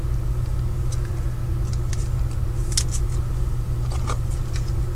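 Light rustles and clicks of trading cards and foil packs being handled on a table, a few at a time, over a steady low hum.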